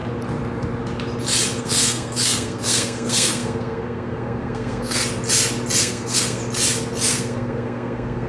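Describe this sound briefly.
Hand-pump cake-paint sprayer puffing paint onto a buttercream cake.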